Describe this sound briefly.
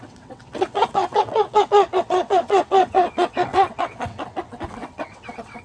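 Young chickens squawking as they are put up to roost.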